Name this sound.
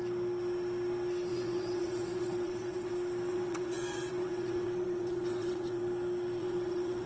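CNC spindle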